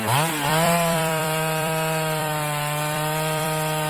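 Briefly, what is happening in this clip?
Husqvarna 395XP two-stroke chainsaw running at full throttle as it rips through a log in an Alaskan chainsaw mill.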